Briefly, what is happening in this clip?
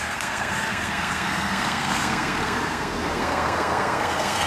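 Small electric gear motors of a radio-controlled car's grabber arm whirring in spells as the claw works to grip a rock.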